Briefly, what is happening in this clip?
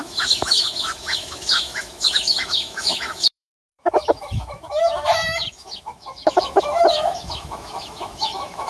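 Chickens calling and clucking, with several louder calls in the first two-thirds, over constant fast chirping of small birds.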